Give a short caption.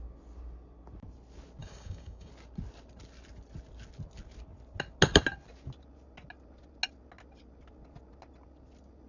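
Silicone spatula stirring and scraping a thick chicken and cheese filling in a white baking dish, with scattered taps and clinks against the dish.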